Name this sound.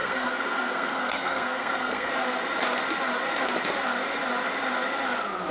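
blender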